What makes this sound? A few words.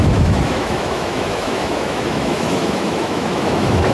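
ocean waves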